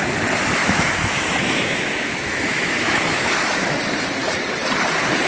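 Small wind-driven waves washing steadily onto a sandy river shore, with wind blowing.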